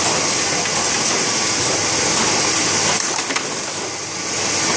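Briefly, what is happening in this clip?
Stahl BL 200 hardcover book production line running.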